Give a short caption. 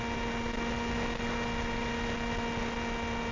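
Sky Shadow S800 flying wing's electric motor and pusher propeller heard from onboard in flight.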